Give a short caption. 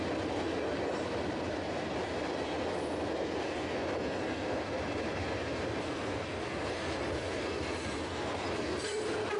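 Freight cars of a CSX train rolling past at close range: steady rumble and clatter of steel wheels on the rails.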